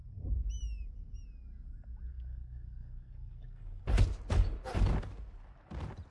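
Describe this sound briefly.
Short falling bird chirps over a low outdoor rumble.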